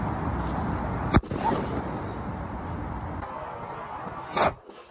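Two homemade black-powder firecrackers, made without aluminum, exploding with sharp bangs about three seconds apart.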